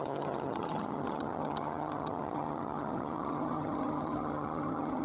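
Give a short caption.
Light aircraft's engine droning steadily overhead.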